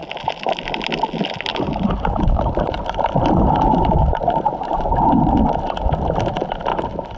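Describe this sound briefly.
Underwater sound picked up by a camera held below the surface: muffled gurgling and sloshing of water, with irregular soft thumps and a steady scatter of faint crackles.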